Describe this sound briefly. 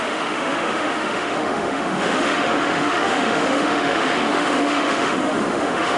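Ezh3 metro train running at speed through a tunnel, heard from inside the car.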